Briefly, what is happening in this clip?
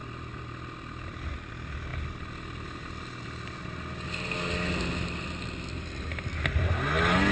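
Snowmobile engine heard from the sled's own hood.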